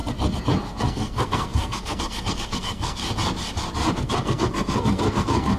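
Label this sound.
rag rubbing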